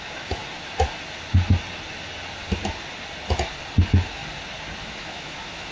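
Computer mouse and keyboard clicks: about five pairs of short, soft clicks spread over the first four seconds, with near silence between them.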